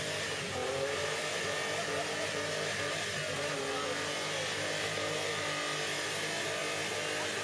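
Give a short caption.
Off-road 4x4 buggy's engine held at high revs under load as the buggy crawls up a muddy track.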